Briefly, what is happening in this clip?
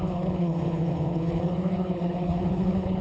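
Blade 350 QX quadcopter's brushless motors and propellers buzzing steadily in flight, heard close up from on board. The pitch drifts slightly up and down as the throttle changes.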